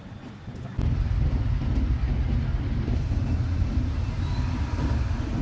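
Road traffic noise with a low engine rumble that suddenly gets much louder about a second in.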